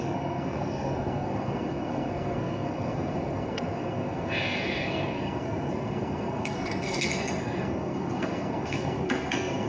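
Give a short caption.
A spoon scraping and tapping pesto off the steel lid of a mixer-grinder jar.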